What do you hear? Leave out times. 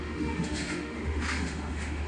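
Running noise inside a motor car of a JR East E351 series tilting express at speed: a steady low rumble with a faint steady hum, and the wheels clacking over rail joints a handful of times.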